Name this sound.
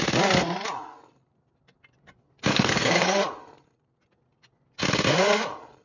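impact wrench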